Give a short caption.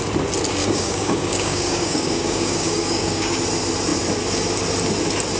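Caterpillar 374 tracked excavator's Cat C15 diesel running steadily while its steel tracks clank and rattle as it crawls over timber planks.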